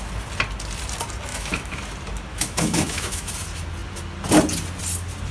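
Unpacking noises: polystyrene foam packing pulled away and tossed down, and the plastic bag around the machine handled, giving a few short rustles and knocks, the loudest about four and a half seconds in, over a steady low rumble.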